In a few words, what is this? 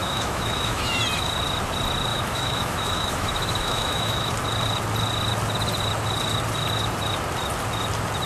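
insect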